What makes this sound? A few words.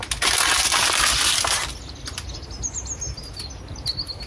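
seed packet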